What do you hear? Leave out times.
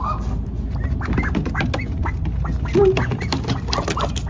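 Five-week-old ducks giving short, scattered quacks and calls, with a steady sprinkling of sharp taps and clicks.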